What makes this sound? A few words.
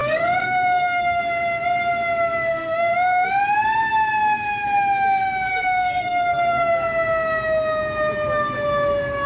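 siren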